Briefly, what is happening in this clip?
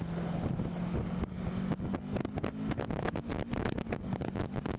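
Kawasaki Versys 650's parallel-twin engine running at a steady cruise, with wind buffeting the microphone.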